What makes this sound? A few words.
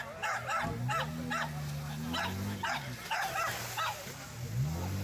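jeep engine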